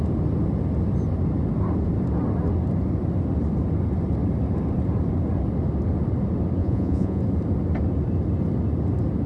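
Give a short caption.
Cabin noise inside an Airbus A320-214 with CFM56-5B engines: a loud, steady rumble of the engines and rushing air.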